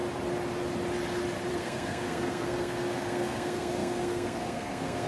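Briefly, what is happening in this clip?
2010 Star SR-32J Swiss-type CNC lathe running a machining cycle with coolant spraying: a steady machine hiss under a constant hum.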